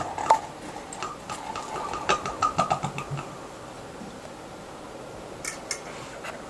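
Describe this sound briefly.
Porter poured from a swing-top growler into a tall pilsner glass: a few clicks as the growler tips.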